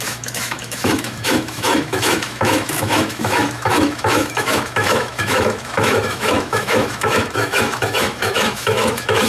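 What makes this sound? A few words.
scraper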